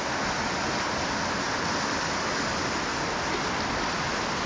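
Sea surf washing over and around shore rocks: a steady, unbroken rush of water.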